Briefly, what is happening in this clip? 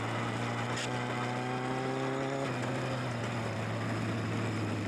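Sport motorcycle's engine running and rising and falling in pitch as the throttle is opened and closed through tight, leaned-over turns.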